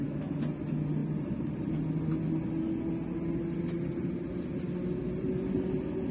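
Class 754 diesel locomotive's six-cylinder ČKD engine running with a steady hum, heard through the glass from the coupled coach.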